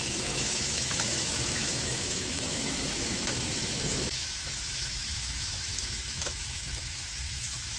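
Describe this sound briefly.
Beef and potato slices sizzling on a mini electric grill pan, a steady frying hiss with a few sharp clicks.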